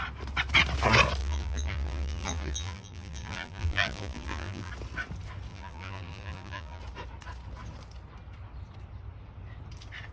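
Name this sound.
dog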